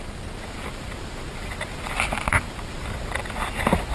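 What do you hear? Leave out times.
Scattered sharp clicks and knocks over a faint steady hiss.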